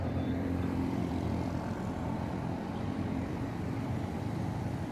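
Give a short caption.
Road traffic going by.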